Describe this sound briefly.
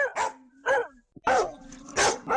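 A dog barking: a quick series of about a dozen short, sharp barks, some close together and some with short gaps between them.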